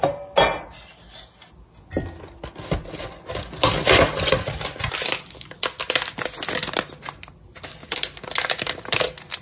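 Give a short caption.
Crinkling and rustling of something being handled, in irregular bursts with short pauses.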